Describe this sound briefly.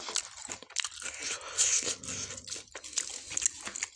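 Close-miked chewing of a mouthful of dal and tandoori naan: dense, irregular wet clicks, smacks and crunches.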